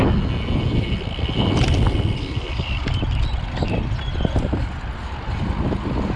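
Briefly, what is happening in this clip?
Wind rushing over the microphone of a moving road bike.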